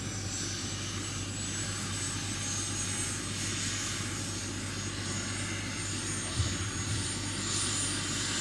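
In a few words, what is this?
model turbine engine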